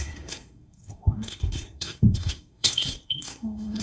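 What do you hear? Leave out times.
Loose small plastic building bricks clicking and clattering against each other and the mat as a hand rummages and sifts through a pile of them to find pieces. The clicks are irregular and frequent, with a few louder knocks.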